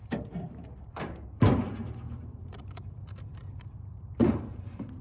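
Four hard knocks, each with a short ring after it, over a low steady hum. The loudest comes about one and a half seconds in and another a little before the end, like something being shut or set down firmly.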